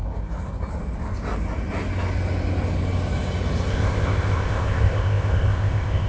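A steady low rumble that grows slightly stronger about one and a half seconds in.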